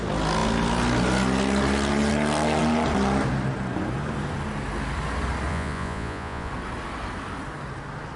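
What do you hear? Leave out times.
A road vehicle passing close by.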